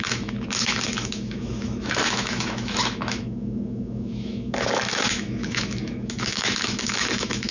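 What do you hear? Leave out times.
Crinkling of plastic snack wrappers as individually wrapped sweets are handled and turned over in the hands.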